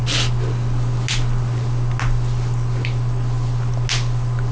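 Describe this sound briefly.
Typing on a computer keyboard.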